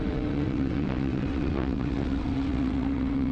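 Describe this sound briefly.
Motorcycle engine heard from the rider's seat, running low and steady.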